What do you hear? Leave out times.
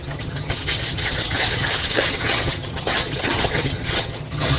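Foil wrappers of baseball card packs crinkling and tearing as they are opened and handled, in irregular bursts of rustle.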